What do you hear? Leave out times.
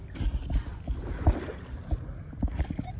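Minelab Equinox 600 metal detector giving short, same-pitched beeps, some single and some in quick runs of two to four, as its coil sweeps over wet sand. Behind them runs a steady hiss of surf and wind.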